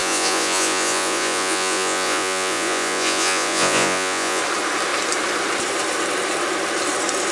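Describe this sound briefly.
Beef and tomato meat sauce cooking in a frying pan on the stove with a steady hiss, while water is poured in and it is stirred with a wooden spoon.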